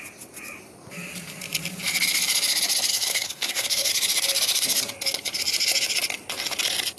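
Brush scrubbing rust off the steel back plate of an old wind-up alarm clock: a rasping scrape in quick strokes, starting about two seconds in, with a few short pauses.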